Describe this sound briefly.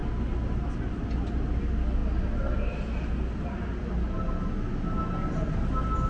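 Running noise of a Daegu Line 3 monorail train in motion, heard from inside the car.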